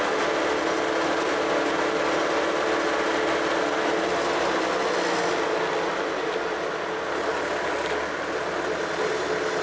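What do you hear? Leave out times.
Tractor engine running steadily while driving along, heard from right behind its upright exhaust stack.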